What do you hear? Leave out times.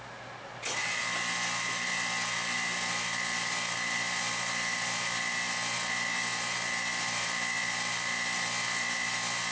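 Buon Vino tabletop bottle filler's electric pump running steadily with a high whine over a low hum, pumping wine up from a carboy into a bottle.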